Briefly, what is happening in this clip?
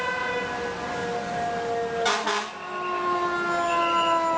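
Fire engine siren wailing, its pitch sliding slowly downward.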